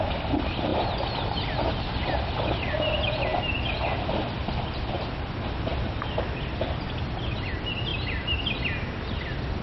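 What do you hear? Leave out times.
Birds calling in repeated short chirps over faint outdoor background noise.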